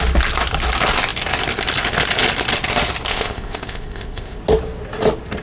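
Clear plastic bag crinkling as hands open it and take out what is inside. The crinkling eases off after about four seconds, followed by two soft knocks.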